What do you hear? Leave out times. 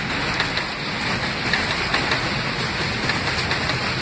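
New York City Subway train running on an elevated steel structure, its wheels clattering over the rails with many sharp clicks.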